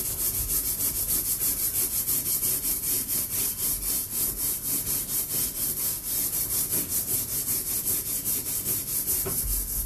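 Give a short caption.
Hand-held scourer scrubbing burnt-on black deposits off the bottom of an upturned metal pot in fast, rasping strokes, broken by a few short pauses.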